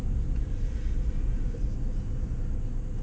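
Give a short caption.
Low, steady engine and road rumble heard from inside a car's cabin as it drives slowly.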